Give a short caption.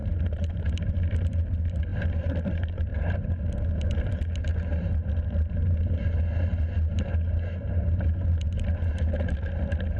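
Hardtail mountain bike running fast down a rough, rocky trail: a continuous heavy rumble from the tyres and wind buffeting the mounted camera's microphone, with constant rattling and clatter from the bike over rocks and roots.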